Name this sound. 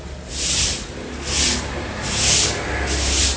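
broom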